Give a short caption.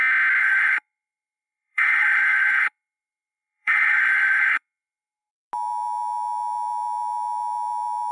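Emergency Alert System SAME header.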